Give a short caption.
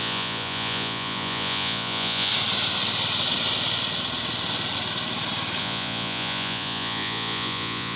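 A small engine runs steadily, driving a belt-driven rice thresher. Over it a rushing hiss from the threshing drum swells and fades as bundles of rice stalks are fed in.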